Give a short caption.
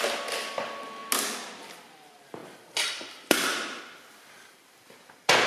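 Steel exhaust downpipe being handled and set down on a bench: a series of about six clanks and knocks, several ringing briefly.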